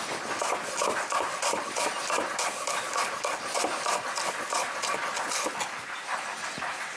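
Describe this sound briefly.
Kitchen knife dicing an onion on a wooden cutting board.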